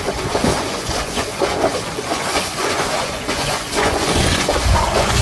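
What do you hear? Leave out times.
Elephants shifting in shallow muddy water: scattered faint splashes and squelches over quiet outdoor ambience.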